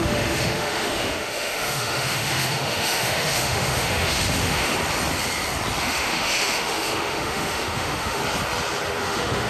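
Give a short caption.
ATR 72-500 turboprop airliner's engines and propellers running as it taxis, a loud steady propeller drone with a layered hum.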